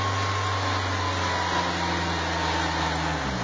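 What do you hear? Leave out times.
Car engine on a chassis dynamometer making a full-throttle pull.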